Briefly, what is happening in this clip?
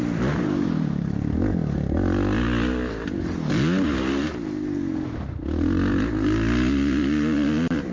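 Kawasaki four-stroke single-cylinder motocross bike engine, heard from the rider's helmet at race pace, revving up and down again and again through the gears.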